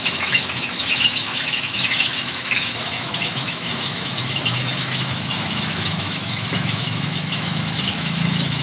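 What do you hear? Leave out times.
Water running steadily from a garden hose.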